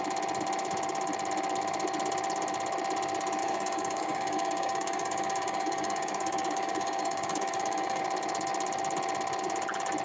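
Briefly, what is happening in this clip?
A standard 8mm cine projector running steadily: a constant mechanical whir with a steady tone, broken by a couple of short clicks.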